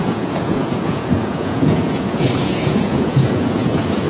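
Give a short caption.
Muddy floodwater rushing down a street: a steady, loud roar of fast-moving water.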